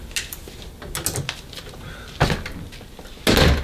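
A front door being handled and shut: a few light knocks and clicks, then a loud thump near the end.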